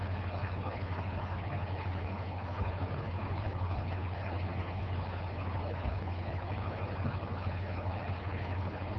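Steady low hum under an even hiss, with a few faint knocks.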